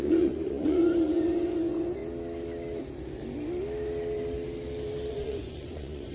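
Radio-controlled scale off-road car's motor whining under throttle. The whine holds a steady pitch, rises when the throttle is opened about a second in and again a few seconds later, and begins falling as it slows near the end.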